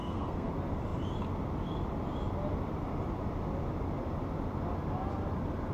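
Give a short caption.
Steady outdoor background noise, traffic-like.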